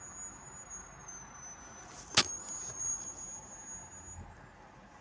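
Low, steady hum of a car cabin creeping in heavy traffic, with one sharp click about two seconds in.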